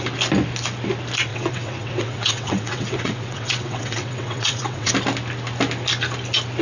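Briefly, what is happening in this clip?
Close-up chewing and mouth clicks of a person eating rice and dried fish with his fingers, with many small irregular crackles and ticks as fingers work the food on a banana leaf. A steady low hum runs underneath.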